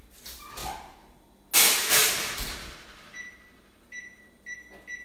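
Electric range's oven control keypad beeping as it is pressed to switch the oven back on: one short beep, then a quick run of beeps on the same high tone. A loud brief noise comes first, about one and a half seconds in.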